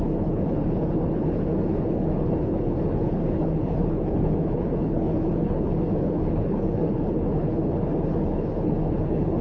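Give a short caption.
Steady cabin drone of the Daher TBM 960's turboprop engine and propeller in flight, heard from inside the cockpit. It is even and unchanging, a low hum with a few steady tones in it.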